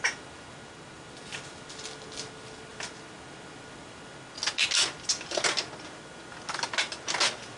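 Small tools and hardware being handled on a metal tool chest: a few scattered clicks, then two short bursts of rattling and clinking about four and a half and six and a half seconds in.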